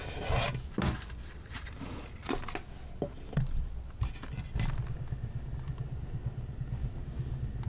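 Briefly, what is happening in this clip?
Turntable being spun by hand.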